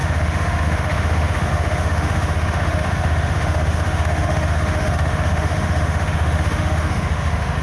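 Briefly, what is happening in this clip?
Two garden tractor engines, a Sears and a Wheel Horse, running steadily under load as the pair hitched together drag a weight sled in a tractor pull.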